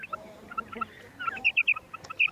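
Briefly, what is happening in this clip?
Female quail calling: a fast, faint run of short notes.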